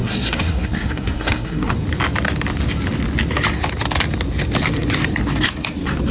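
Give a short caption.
Cardboard pencil box being opened by hand.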